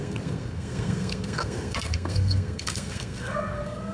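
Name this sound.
hammer and chisel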